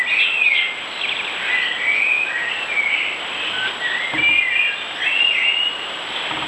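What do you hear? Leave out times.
Garden birds singing: short warbling and chirping phrases one after another, over a steady background hiss.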